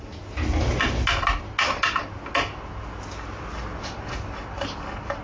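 Handling noise from an aluminium-cased radar receiver module being moved on a workbench: about six short, sharp clicks and light knocks during the first half.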